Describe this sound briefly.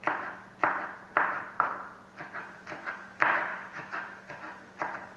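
Kitchen knife slicing small okra pods thinly on a plastic cutting board.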